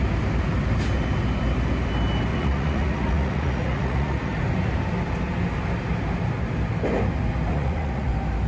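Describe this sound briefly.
JR West 223 series 2500 electric train running on the rails with a steady low rumble, its Toshiba IGBT-VVVF inverter whine slowly falling in pitch as the train slows for a station stop.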